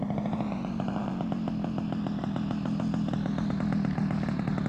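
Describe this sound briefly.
Radio-controlled model airplane engine running with a rapid, even beat, growing louder as the plane passes low.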